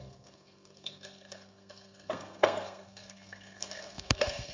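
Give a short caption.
Ginger paste dropped into hot oil in a clay pot, starting to sizzle, with a few sharp clicks and knocks along the way.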